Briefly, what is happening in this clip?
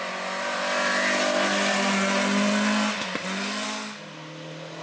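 Race car engines revving hard up a hill-climb course, the pitch rising and stepping at gear changes.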